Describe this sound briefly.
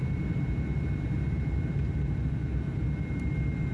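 Cabin noise of a Fokker 100 airliner on final approach: a steady low rumble with a steady high engine whine from its rear-mounted Rolls-Royce Tay turbofans.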